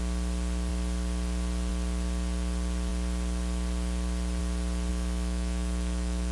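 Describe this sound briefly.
Steady electrical mains hum with a ladder of even overtones over a constant hiss, unchanging throughout. No singing or instruments are heard.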